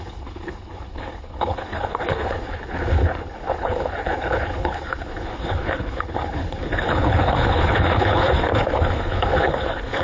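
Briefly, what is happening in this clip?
Muffled underwater handling noise from a GoPro in its waterproof housing being moved through pond water on a pole.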